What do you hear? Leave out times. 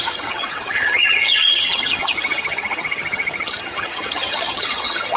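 Several birds singing and calling, one with a fast trill of rapidly repeated notes, over a steady hiss like running stream water.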